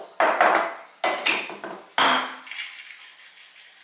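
Stainless-steel cocktail shaker tins clanking against each other four times in the first couple of seconds as they are handled and sealed. Then a soft, steady sloshing as the drink is shaken again without ice to froth the egg white.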